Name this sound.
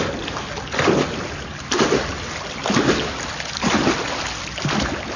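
swimming splashes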